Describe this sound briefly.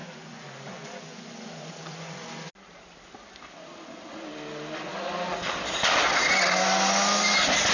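Rally cars driven flat out on a tarmac special stage, beginning with a Škoda Fabia R5, several cars passing in turn. Each engine's pitch climbs hard and drops sharply at every gear change, swelling as the car nears and fading as it goes.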